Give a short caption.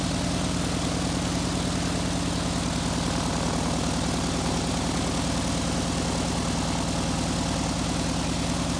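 UL Power UL520iS six-cylinder air-cooled aircraft engine running steadily at low power on the ground, turning a pusher propeller.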